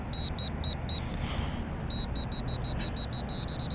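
GP-Pointer handheld metal-detecting pinpointer beeping at a high pitch as its tip is worked in the hole: a run of short beeps, a pause about one and a half seconds in, then beeps that come faster near the end as it closes on the buried target.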